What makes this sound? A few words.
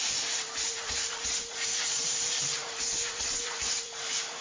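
hand dryer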